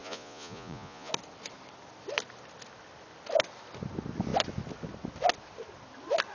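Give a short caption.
A horse-training stick and string being slapped down around a horse.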